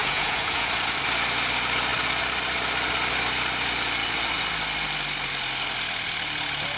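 Ford Model T four-cylinder engine idling steadily on a freshly assembled bare chassis. Its speed shifts slightly about halfway through.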